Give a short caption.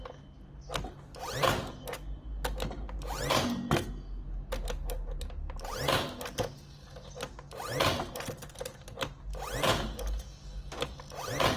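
Stanley SCN618 cordless 18-gauge brad nailer firing F50 brads into hard takhian wood, set to maximum depth.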